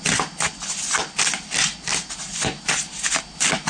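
A tarot deck being shuffled by hand: a quick, uneven run of soft card slaps and rustles, about four a second.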